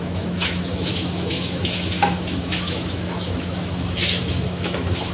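Steady low hum and faint hiss of room noise, with a few faint scattered clicks and taps.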